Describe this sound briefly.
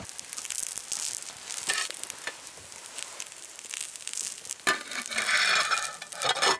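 Wood fire burning in a folding twig stove, crackling, with a sizzle from biscuits cooking in a lidded pan set over the flames. Several sharp metal clinks of the pan and lid being handled.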